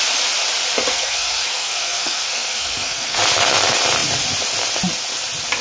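Palm fruit pulp sizzling and hissing as it is ladled into a hot karahi. The hiss fades slowly and swells again about three seconds in as more pulp goes into the pan.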